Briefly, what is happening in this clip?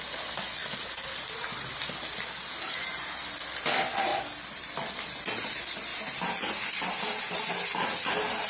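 Vegetables stir-frying in a steel wok: a steady frying sizzle with a steel ladle repeatedly scraping and knocking against the pan.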